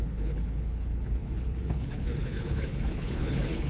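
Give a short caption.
Steady low rumble of a motor vehicle on the move, with wind on the microphone.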